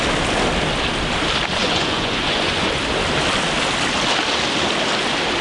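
Steady wind buffeting the microphone, mixed with small waves washing against the rocky shoreline.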